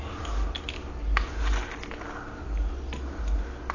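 Plastic measuring spoon scooping salt from its container, giving a few scattered light clicks and crunchy scrapes.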